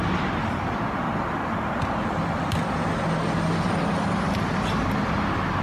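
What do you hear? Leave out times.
Steady hum of road traffic.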